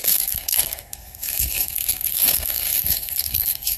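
Black foil mystery-pin bag crinkling and tearing as it is pulled open by hand, a dense run of crackles with brief lulls.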